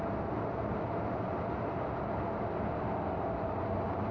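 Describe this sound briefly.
Interior of a Hong Kong MTR M-Train (Metro-Cammell EMU) car under way.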